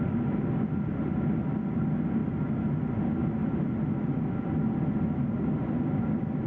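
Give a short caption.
Steady in-flight cabin noise of a Boeing 777-300ER at cruise: a low, even roar of airflow and its GE90 engines.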